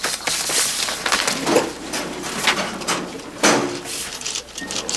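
Scattered rustles and light knocks of papers and objects being handled at an office desk, in an irregular run of short strokes.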